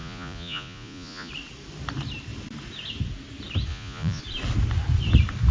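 Birds chirping in short high calls every half second or so. From about halfway in, low rumbling and irregular thuds grow louder as a kayak on a wheeled cart is pulled through grass.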